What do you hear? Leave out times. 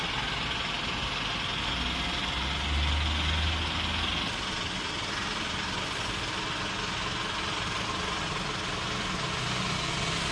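Outdoor street ambience of motor traffic: a steady mix of vehicle engines.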